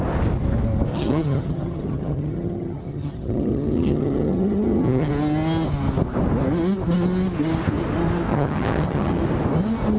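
Dirt bike engine revving hard and easing off over and over as the bike is ridden around a motocross track, its pitch climbing and falling with the throttle. About three seconds in, the engine note drops briefly and then climbs again in a rising whine.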